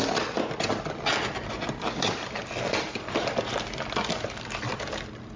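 Hands handling a cardboard snack-cake box and drawing out a cellophane-wrapped cake: irregular taps, scrapes and crinkles of cardboard and plastic wrap, fewer near the end.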